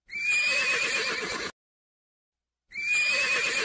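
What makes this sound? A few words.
dog, horse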